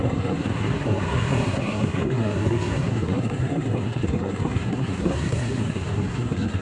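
Steady running noise of a moving road vehicle, with wind buffeting the microphone.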